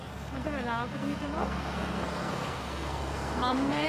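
Steady outdoor road traffic noise, with a person's voice heard briefly about half a second in and again near the end.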